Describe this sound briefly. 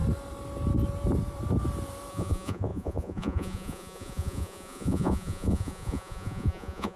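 Mercedes W124 power window motor and regulator driving the rear door glass, a steady whine in three runs with short stops between.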